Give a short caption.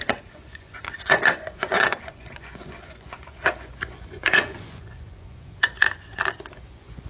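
Hard plastic EarPods case and packaging being handled and opened.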